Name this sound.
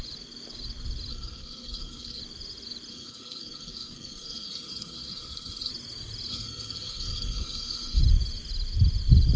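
rifle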